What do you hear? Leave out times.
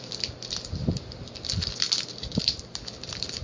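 Foil booster-pack wrapper crinkling and crackling as it is handled and torn open, with a few soft low bumps from handling.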